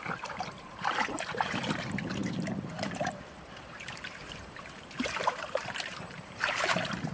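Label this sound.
water splashing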